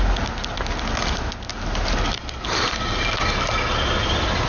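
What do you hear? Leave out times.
A kitten's claws catching and scratching on a sisal-rope scratching post: irregular light clicks and scratches as it grips and clambers on the rope.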